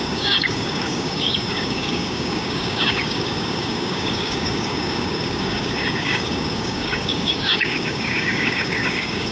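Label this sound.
bird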